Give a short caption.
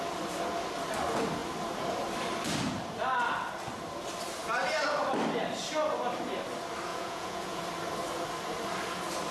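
Padded foam swords striking shields and padded armour in a full-contact bout.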